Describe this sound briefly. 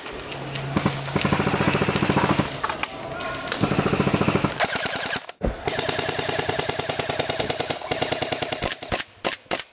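Airsoft guns firing in a string of short cuts: single shots and fast full-auto bursts.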